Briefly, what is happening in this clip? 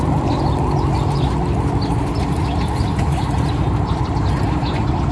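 Steady outdoor background noise: a low, even rumble with faint short chirps above it.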